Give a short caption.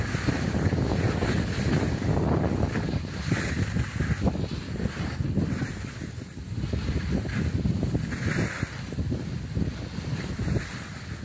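Wind buffeting the microphone of a phone carried by a skier going downhill.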